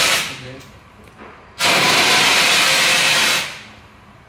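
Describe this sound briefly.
Handheld LED CO2 jet gun, fed from a gas cylinder, firing four blasts of CO2.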